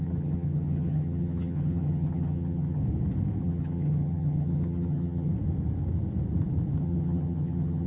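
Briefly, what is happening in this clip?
Boeing 747 cabin noise during the climb after takeoff: a steady, low rumble of engines at climb power and airflow, heard from a seat over the wing.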